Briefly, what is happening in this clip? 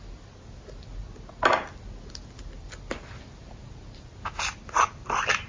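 Small plastic cosmetic pots handled and a lid twisted open: a handful of short scratchy scrapes and clicks of plastic on plastic.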